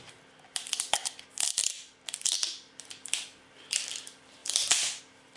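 A plastic SUB Torp mini-keg being handled and worked by hand, giving an irregular run of short crunching, crackling plastic noises.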